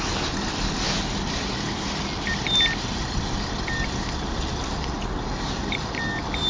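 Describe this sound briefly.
Steady wind noise on the microphone, a low rumble and hiss.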